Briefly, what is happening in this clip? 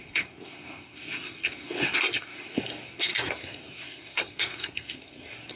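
Scattered light clicks, taps and rustles of people eating by hand from metal bowls with flatbread, spread irregularly with short gaps.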